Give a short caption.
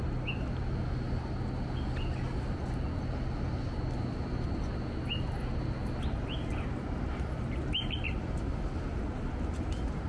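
Birds giving short, scattered chirps over a steady low rumble and hum.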